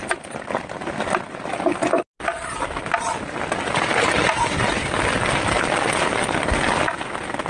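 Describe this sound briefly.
Kitchen knife chopping onion and tomato on a wooden cutting board.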